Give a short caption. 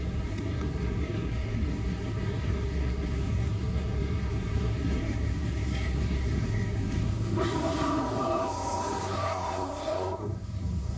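Double-stack intermodal freight train rolling past close by, a loud steady rumble with the clickety-clack of its wheels. An approaching BNSF GE wide-cab diesel locomotive sounds its multi-note horn.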